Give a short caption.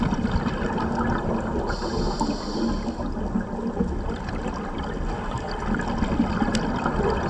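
A scuba diver's regulator breathing, heard through an underwater camera.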